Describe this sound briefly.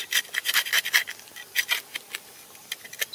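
Hands scraping and brushing through dry, gravelly soil, with bursts of rapid clicking as small stones and grit rattle together. The clicking comes in several short clusters separated by softer scraping.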